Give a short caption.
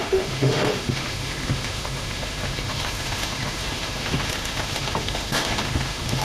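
Quails deep-frying in hot oil in a pan: a steady sizzle with scattered sharp pops, while metal tongs turn the birds in the oil.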